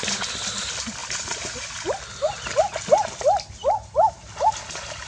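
Feet splashing and sloshing in shallow muddy water, then a dog whining in a run of about eight short yelps that rise and fall in pitch, roughly three a second.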